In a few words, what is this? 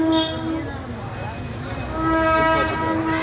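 horn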